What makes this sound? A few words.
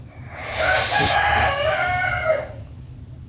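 rooster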